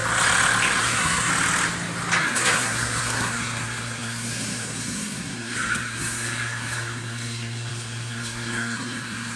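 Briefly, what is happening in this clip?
Small single-cylinder diesel engine running steadily at an even pitch, belt-driving a concrete pan mixer's paddles.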